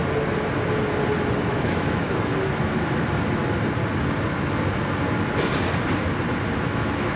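Inside an electric commuter train running at speed: a steady rumble of wheels on rails. A faint whine fades out about two seconds in, and a couple of light clicks come near the end.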